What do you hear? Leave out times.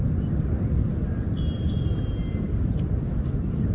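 Outdoor ambience.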